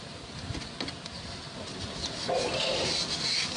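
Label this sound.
hand rubbing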